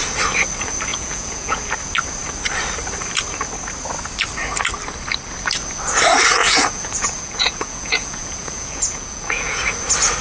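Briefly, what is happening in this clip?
A person eating chicken and rice, with quiet chewing and biting, scattered sharp clicks and a few louder, longer mouth noises.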